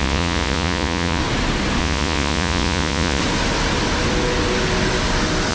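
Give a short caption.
Mountain stream water rushing steadily over rocks, a loud, even rush.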